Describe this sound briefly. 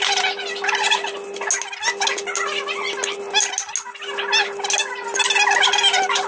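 Stone pestle grinding spice paste and basil leaves in a stone mortar (ulekan and cobek): irregular scraping with squeaks and several sharp knocks of stone on stone.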